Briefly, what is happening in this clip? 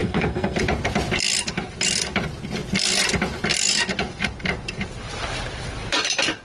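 Hand ratchet wrench clicking in short bursts as a suspension nut is turned.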